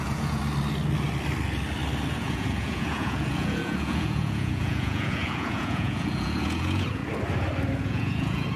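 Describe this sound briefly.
Mahindra Arjun 605 diesel tractor engine running steadily under heavy load in first gear, pulling a loaded sugarcane trolley up a climb. It is mixed with road and wind noise from a vehicle driving alongside.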